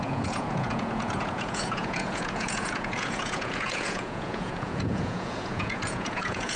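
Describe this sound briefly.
A child's bicycle with training wheels rolling along a concrete sidewalk, with scattered small clicks and rattles, over a steady rush of wind on the microphone.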